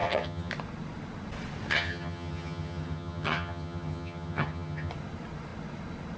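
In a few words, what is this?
plastic wrapper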